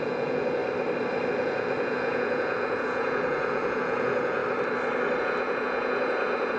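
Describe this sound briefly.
Radio-controlled Volvo A45G articulated dump truck model running steadily, a constant engine sound with a steady whine over it.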